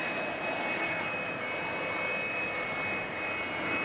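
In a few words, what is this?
leaf blower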